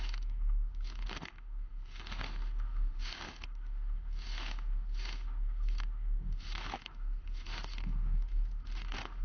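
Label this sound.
water splashing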